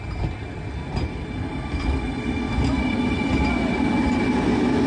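Vande Bharat Express electric multiple unit pulling out and rolling past close by, its wheels clicking over rail joints at intervals of under a second over a steady rumble and a steady high whine. The sound grows louder as the coaches pass.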